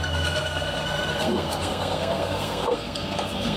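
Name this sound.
door opener motor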